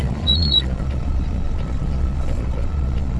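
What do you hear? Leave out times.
Truck engine and road noise heard from inside the cab while driving.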